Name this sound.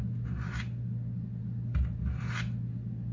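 cutting board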